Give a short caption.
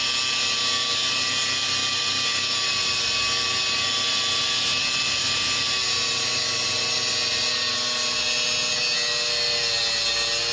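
Handheld angle grinder running under load against a wall, a steady high whine.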